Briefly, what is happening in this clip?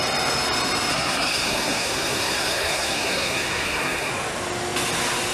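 Hurco VM-1 CNC vertical machining center running.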